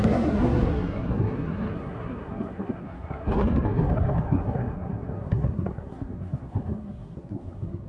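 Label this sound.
thunder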